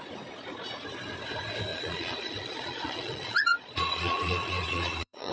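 Metal lathe running in a workshop, a steady mechanical noise with a faint high whine, broken a little after three seconds in by a short, loud high squeal that rises in pitch; right after it the background changes suddenly to a steadier hum with tones.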